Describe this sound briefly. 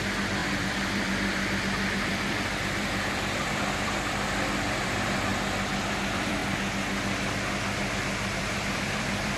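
Large caged circulation fans in a poultry shed running.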